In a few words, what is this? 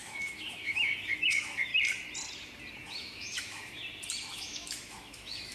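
bird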